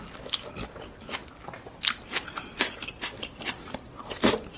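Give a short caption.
Close-miked eating sounds: a person chewing with wet mouth smacks and finger licking, heard as many short, scattered clicks.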